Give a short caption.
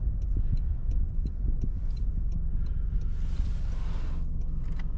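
Cabin noise inside a 2024 Toyota Corolla.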